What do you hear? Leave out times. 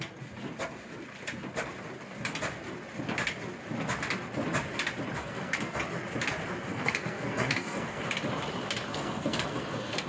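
Old black 24 HP horizontal single-cylinder diesel engine with a big flywheel, just hand-started and running up to speed: its regular firing beats quicken and grow louder.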